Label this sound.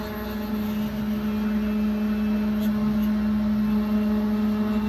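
CNC router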